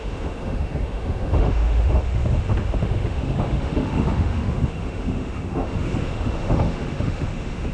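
Riding a bicycle on a city street: wind buffeting the microphone over a steady low road rumble, with scattered short rattles and knocks.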